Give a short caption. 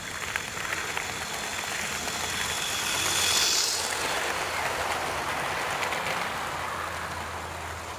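Model class 47 diesel locomotive hauling coaches along a garden railway: its electric motor and wheels running on the track, swelling as the train nears and fading as it moves away.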